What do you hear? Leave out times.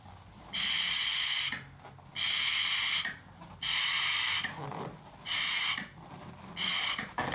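A 24-inch balloon being blown up by mouth.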